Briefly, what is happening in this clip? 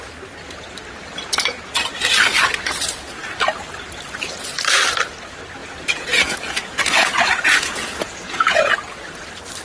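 Short-handled shovel digging into wet creek gravel and rocks for gold panning.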